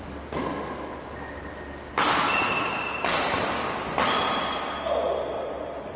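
Badminton rackets striking the shuttlecock four times in a doubles rally, each sharp hit echoing through the hall, over a steady low hum.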